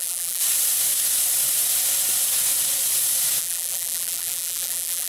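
Stir-fry of shredded cabbage, baby scallops and bell pepper sizzling steadily in a hot wok, a constant high hiss of frying and steam.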